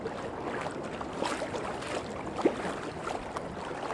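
River water splashing and sloshing as a hooked fish thrashes at the surface beside a wading angler's legs and hands, over a steady rush of wind and moving water, with a few sharper splashes in the middle.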